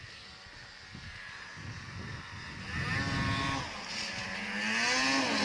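Snowmobile engine coming up loud about two and a half seconds in, revving and rising in pitch as the sled pulls away across the snow, with a rushing hiss over it; the pitch falls away again near the end.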